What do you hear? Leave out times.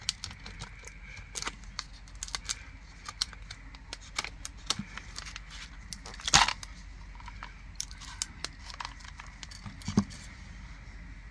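Plastic candy packaging being handled and torn open.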